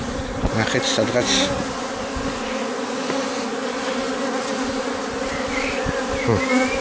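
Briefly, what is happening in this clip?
Honeybees humming at a busy hive entrance: many bees flying in and out close to the microphone make a steady buzz, with louder swells as single bees pass near and a few sharp ticks.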